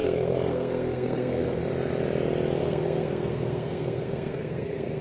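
An engine running at a steady speed, its note even throughout.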